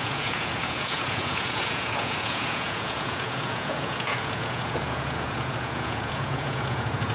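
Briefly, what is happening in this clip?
Green chillies, coriander leaves and kasuri methi (dried fenugreek) sizzling in a little hot oil in a frying pan: a steady frying hiss with a couple of sharp crackles.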